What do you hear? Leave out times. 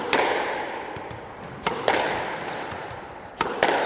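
Squash ball being driven again and again off the racket and front wall.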